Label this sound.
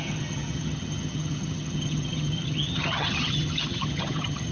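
water splashing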